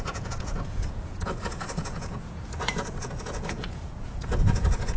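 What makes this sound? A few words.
lottery ticket scratching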